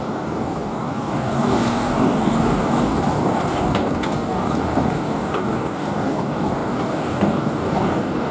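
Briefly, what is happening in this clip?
Heavy TATA tractor-trailer's diesel engine running as it pulls a heavy load slowly past, with road traffic noise.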